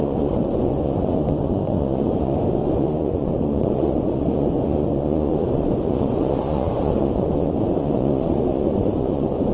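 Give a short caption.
Steady wind noise from the airflow of flight rushing over the microphone of a camera mounted on a hang glider's wing, a constant low rumble with no let-up.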